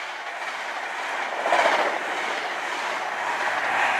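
High Speed Train's Mark 3 passenger coaches running past close by at speed: a steady rushing noise of wheels on rail, swelling briefly about two seconds in.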